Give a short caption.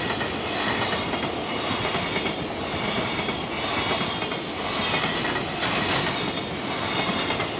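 Freight train's container wagons running past at speed, their wheels clattering over the rail joints in a steady clickety-clack.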